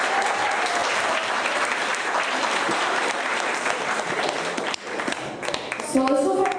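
Audience applauding for about five seconds, the clapping dying away. Voices start near the end.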